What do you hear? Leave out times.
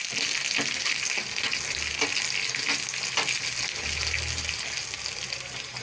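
Tempering of ginger, cashews, cumin, pepper and green chillies sizzling and crackling in hot ghee in a small pan.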